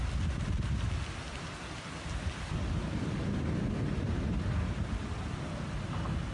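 Steady rain falling, with a low rumble of thunder that is loudest about half a second in.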